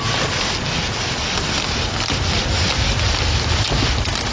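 Soft rubbing of plastic-jacketed electrical wire being pulled through a wet rag to wash it, with a few light clicks as the wire coils drop and tap together.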